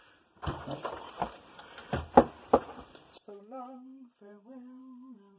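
Rustling and a couple of sharp knocks as hands move over a finished cardboard jigsaw puzzle. About three and a half seconds in, a person starts humming a slow tune in long held notes.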